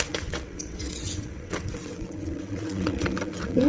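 Brown wrapping paper and packing tape being torn and pulled off a parcel by hand: crackling, rustling paper with scattered sharp clicks. A voice starts humming near the end.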